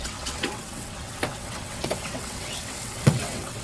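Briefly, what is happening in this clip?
Chopsticks clicking and scraping against a metal wok while stir-frying sliced fish cake, over a steady low hum.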